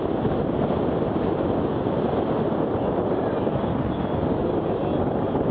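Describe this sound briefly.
Wind rushing over the microphone of a camera carried on a moving road bike, a steady noise with no break.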